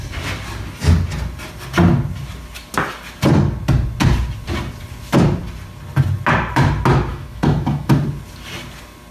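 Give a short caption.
Plywood panels being slid and knocked into place in a wooden outhouse seat box.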